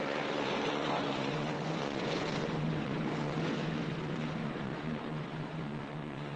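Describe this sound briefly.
De Havilland Canada Otter floatplane's radial engine and propeller running at takeoff power on a run across the water.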